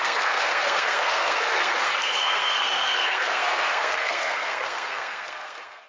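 Audience applauding at the end of a stage show, with a shrill held whistle from the crowd about two seconds in that lasts about a second. The applause fades out near the end.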